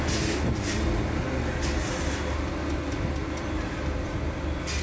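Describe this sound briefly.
Indian freight train's wagons rolling past close by: a steady low rumble of steel wheels on rail, with a few short bursts of higher hiss.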